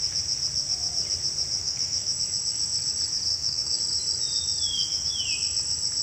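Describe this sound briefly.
Dense chorus of insects making a steady high-pitched trill.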